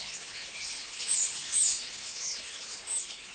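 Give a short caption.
Continuous dense chatter of many short calls and whistles from a flock of starlings in a murmuration.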